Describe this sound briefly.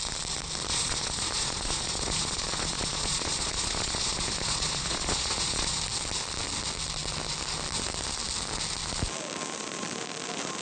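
Stick (shielded metal arc) welding with a 1/8-inch 7018 electrode at 135 amps: the arc's steady, dense crackle and sizzle as a wide fill bead is run on steel plate.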